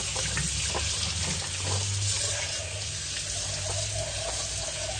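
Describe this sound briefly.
Water running from a kitchen tap into a sink as a small glass vase is washed out under it.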